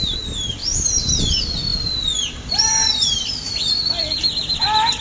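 Pigeon flyers whistling shrilly to their flock: repeated falling whistles, several overlapping, then a long warbling, quavering whistle near the end.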